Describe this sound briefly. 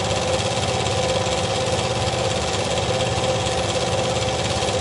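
Steady mechanical hum and whir of a film projector motor running, unchanged throughout.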